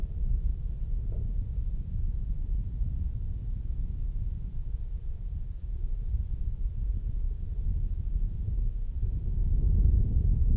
World Listening Day - Wind howling in chimney flue.